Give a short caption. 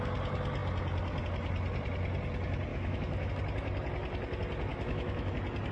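Diesel tractor engines running steadily with loaded trolleys bogged in mud: a Swaraj 744 FE.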